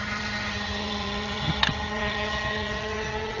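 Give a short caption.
Motor and propeller of a radio-controlled powered glider in flight overhead.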